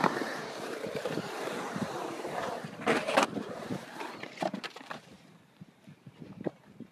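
Skateboard wheels rolling on a concrete bowl, with a loud clatter of the board striking the concrete about three seconds in, then fainter scattered clacks.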